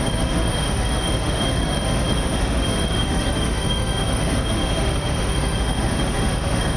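Helicopter cabin noise in steady flight: a constant rush of engine and rotor noise with several thin, steady high-pitched whines running through it.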